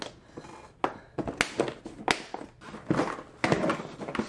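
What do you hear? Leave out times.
Clear plastic tackle boxes being handled and swapped in a soft-sided tackle bag.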